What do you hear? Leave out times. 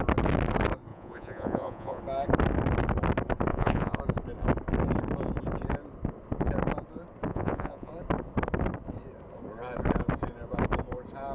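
Wind buffeting the camera microphone in irregular gusts from the motion of an open golf cart, with a man's voice heard now and then through it.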